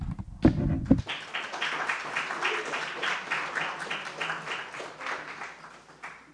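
Thumps and rumble from a handheld microphone being put down on a podium, then a small audience clapping for about five seconds, fading out near the end.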